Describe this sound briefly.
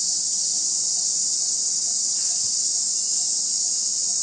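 Steady, high-pitched chorus of insects drones on without a break.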